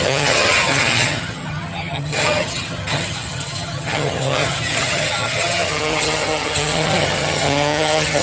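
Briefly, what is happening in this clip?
Motorcycle engine running loud at high revs, its note shifting a few times as the throttle changes.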